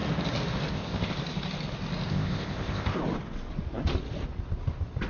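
Steady low mechanical rumble of the airport gate area and jet bridge. After about three seconds it drops away and a few separate thumps follow: a child's running footsteps on the jet bridge floor.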